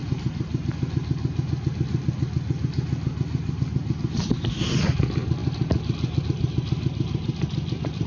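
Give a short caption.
A small engine running steadily with a rapid, even pulse.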